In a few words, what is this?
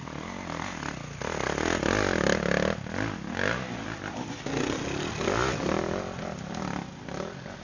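dirt bike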